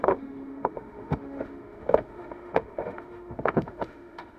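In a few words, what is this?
fishing tackle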